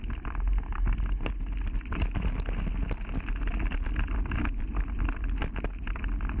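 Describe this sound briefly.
Steady rumble of wind buffeting a mountain-bike-mounted camera microphone, with constant rattling clicks as the bike rolls fast over a rough dirt singletrack.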